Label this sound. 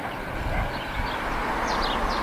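bird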